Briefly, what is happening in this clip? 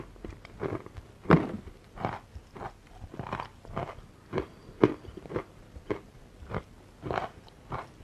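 A person crunching and chewing a mouthful of crumbly white chalk.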